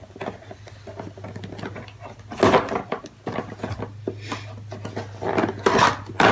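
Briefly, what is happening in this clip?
A cardboard toy box being opened and handled: scattered rustles and knocks.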